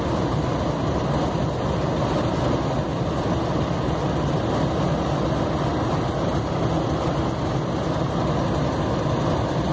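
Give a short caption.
Two Class 50 diesel locomotives standing with their English Electric 16CSVT V16 engines idling, a steady deep running sound that does not rise or change.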